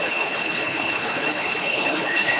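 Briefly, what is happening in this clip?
Steady background drone: a continuous high-pitched whine over an even hiss.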